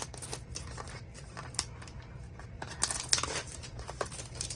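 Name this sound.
plastic wrapper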